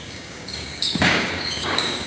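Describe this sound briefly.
Basketball bouncing on a hard sport-court surface during play.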